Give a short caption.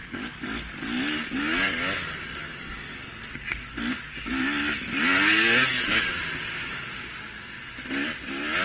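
KTM 250 XC two-stroke dirt bike engine, heard from on the bike, revving up and down again and again as the throttle is opened and shut between turns on a rough trail.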